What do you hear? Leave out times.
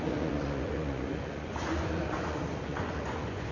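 Table tennis ball clicking off the bats and the table in a rally.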